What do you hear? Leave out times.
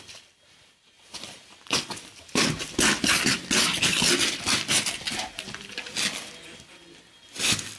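A Cane Corso paws and noses a worn leather football across concrete.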